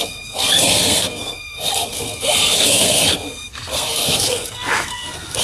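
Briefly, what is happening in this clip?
Electric motor and geared drivetrain of a radio-controlled scale rock crawler whining in several short throttle bursts, with pauses between, as it climbs.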